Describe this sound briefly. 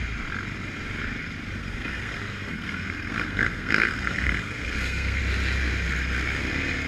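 Honda CRF450 motocross bike's single-cylinder four-stroke engine running close up as the bike pulls away and rides a dirt track, revving up and down.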